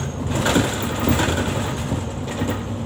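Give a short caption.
City bus heard from inside the passenger cabin: the engine idles with a steady hum while stopped.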